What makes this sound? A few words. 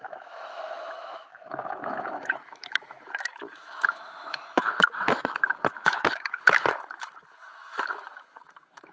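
scuba bubbles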